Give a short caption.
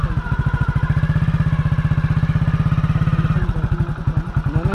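Motorcycle engine running steadily at low revs, a rapid even thudding, as the bike creeps slowly along the road edge.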